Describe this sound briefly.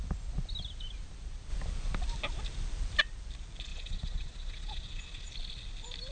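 Chickens and a white duck pecking grain from an open hand: light clicks of beaks.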